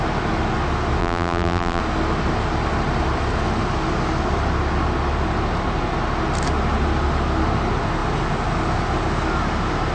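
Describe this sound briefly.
Steady low drone of a large car ferry's engines, a constant hum under a broad rushing noise.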